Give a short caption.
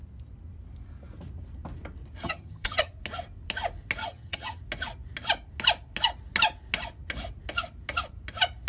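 Hand file rasping across the edge of a small metal plate clamped in a bench vise.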